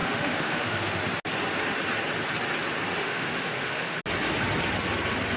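Heavy rain falling, a steady hiss, with a vehicle engine running on the road in the last couple of seconds. The sound cuts out for an instant twice.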